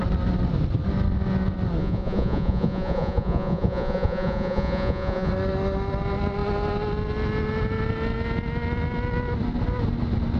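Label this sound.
motorcycle engine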